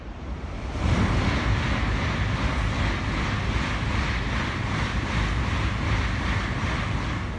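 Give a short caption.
A Tokaido Shinkansen train passing through the station at speed without stopping.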